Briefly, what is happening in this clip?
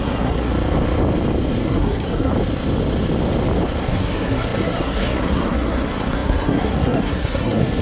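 Italika DM150 motorcycle's 150 cc single-cylinder engine running steadily while riding, with road and wind noise on the microphone.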